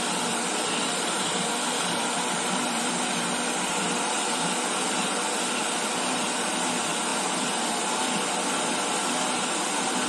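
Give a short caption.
Countertop electric blender running, loud and steady, grinding a thick mash of green corn kernels, sausage, garlic and a little water.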